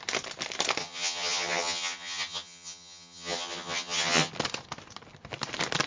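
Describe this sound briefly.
Crinkly snack-chip bag being handled and torn open: loud, irregular crinkling in bursts, with a few short pauses.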